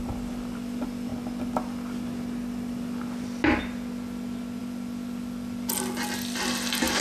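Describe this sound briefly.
Potato sticks lowered in a wire basket into deep-fryer oil at 190 °C.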